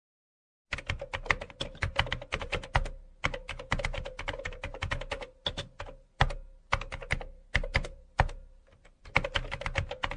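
Rapid typing on a keyboard: quick runs of clicking keystrokes broken by short pauses. It starts about a second in and cuts off suddenly near the end.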